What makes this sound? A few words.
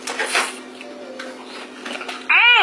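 voice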